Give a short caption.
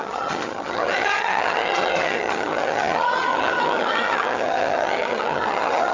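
Boxing crowd in a hall, many voices talking and shouting over one another, steady throughout with no single voice standing out.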